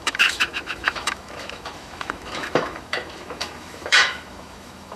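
Metal hand tool clicking and clinking against the carburetor's mounting clamp as it is tightened onto the intake neck of a motorized bicycle engine. There are scattered light ticks, a quick run of clicks about half a second in, and one louder clink about four seconds in.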